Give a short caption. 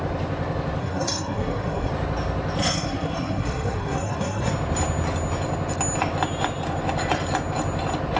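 Steel wire brush scrubbing slag off fresh stick-weld beads on a steel plate, in rapid scraping strokes over a steady hum.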